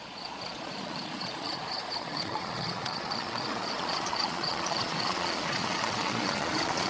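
Steady rush of flowing water, slowly growing louder, with an insect chirping high and evenly about three times a second.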